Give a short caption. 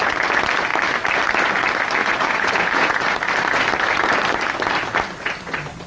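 Audience applause.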